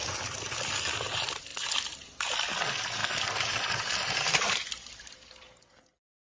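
Water pouring out of a tipped live-bait bucket and splashing down a concrete edge, with a brief break about two seconds in. It trails off about five seconds in.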